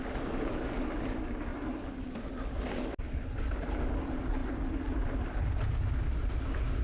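Wind buffeting a helmet camera's microphone over the steady rumble of knobby mountain-bike tyres rolling fast on a dirt trail, with a few light clicks from the bike. The wind rumble swells and is loudest near the end as speed builds.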